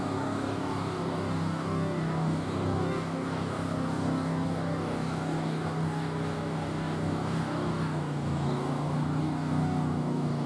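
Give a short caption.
Square-body pickup's engine held at steady high revs as the truck churns through deep mud.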